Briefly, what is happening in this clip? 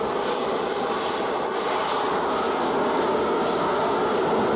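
Eurofighter Typhoon's twin Eurojet EJ200 afterburning turbofans: a continuous loud jet roar with a steady high whine.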